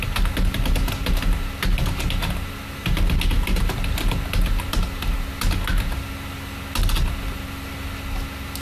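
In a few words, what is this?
keyboard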